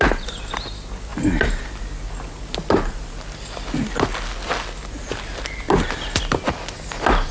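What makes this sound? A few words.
wood knocks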